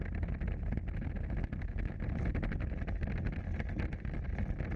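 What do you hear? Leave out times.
Power Wheels ride-on toy driving over cracked pavement: a steady whine from its drive over a loud rumble and rattle from its wheels on the rough surface.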